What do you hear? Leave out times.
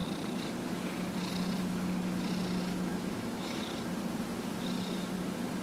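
Domestic orange tabby cat purring steadily while being massaged and stroked.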